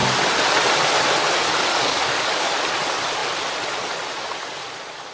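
Small stream cascading over rocks, a steady rush of water that fades out over the last few seconds.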